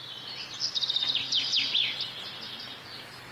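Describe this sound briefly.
A songbird singing two short phrases of quick, high, falling notes.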